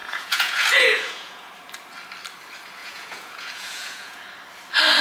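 A young woman's breathy sounds while tasting a Bean Boozled jelly bean: a brief voiced breath about half a second in, then a loud, short, forceful burst of breath like a snort near the end, with faint clicks of the candy box between.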